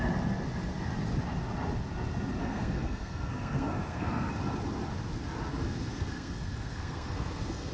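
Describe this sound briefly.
Wind buffeting the microphone in a steady low rumble.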